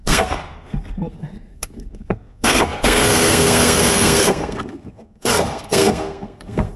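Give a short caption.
Power drill driving screws into the plastic dash of a Can-Am side-by-side.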